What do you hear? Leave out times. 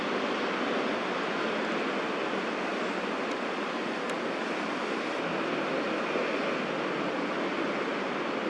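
Steady rushing hum of distant city traffic, even throughout, with no distinct knocks or calls standing out.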